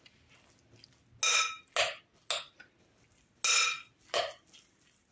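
A metal spoon clinking against the side of a glass mixing bowl while stirring damp bulgur. There are about seven short, ringing clinks in uneven groups, with near silence between them.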